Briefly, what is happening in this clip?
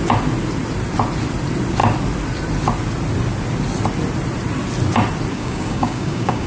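Knife slicing shallots thinly on a cutting board.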